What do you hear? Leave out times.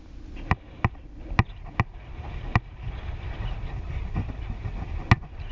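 Bicycle riding on an asphalt road: a steady low wind-and-road rumble on the microphone, with sharp, irregular clicks and knocks as the bike rattles over bumps.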